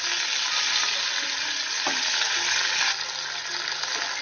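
Curry leaves sizzling in hot coconut oil with mustard seeds and dried red chillies in a small tempering pan. The sizzle is steady and eases a little about three seconds in.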